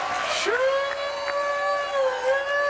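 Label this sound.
voice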